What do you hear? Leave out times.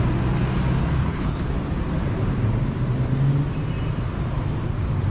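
Steady city street traffic noise.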